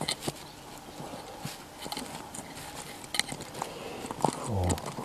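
Small irregular clicks and scrapes of fingers turning the threaded adjusting rod into a car distributor's vacuum advance unit, with a short low hum near the end.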